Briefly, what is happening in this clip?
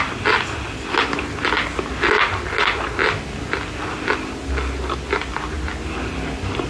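Close-miked crunching and chewing of compressed cornstarch chunks.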